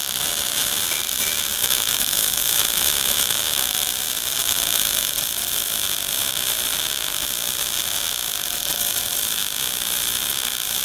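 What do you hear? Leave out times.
MIG welding arc hissing and sizzling steadily as the torch runs a weld on steel plate.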